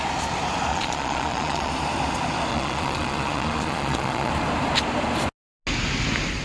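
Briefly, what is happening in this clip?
Steady outdoor background noise with a few faint clicks.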